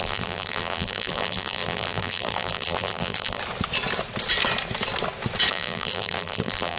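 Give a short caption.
Footsteps of several people walking on a dirt path, with the clatter and rattle of carried packs and gear.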